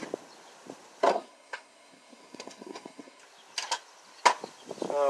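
Handling of a cordless drill and its battery pack after the battery has died: a scattered series of sharp plastic clicks and knocks, with quiet between them.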